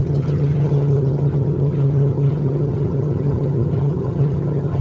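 Steady low rumble of LMP3 prototype race cars' V8 engines running before qualifying.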